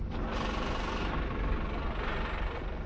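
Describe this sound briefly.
Street traffic: a steady low rumble of vehicles.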